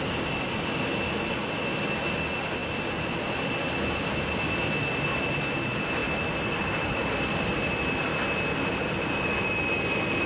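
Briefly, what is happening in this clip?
Airbus A320-214's CFM56 jet engines during the landing rollout, a steady jet rumble throughout.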